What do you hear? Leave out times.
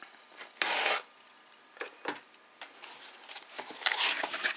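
Cardboard shipping box being handled and opened.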